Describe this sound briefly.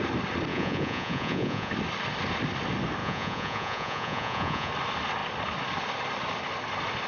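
John Deere S680 combine's diesel engine and threshing machinery running steadily while harvesting corn.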